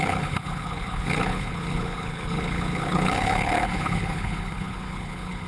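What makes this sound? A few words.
lawnmower engine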